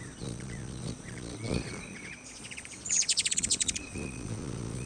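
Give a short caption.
Ruby-throated hummingbird chip calls.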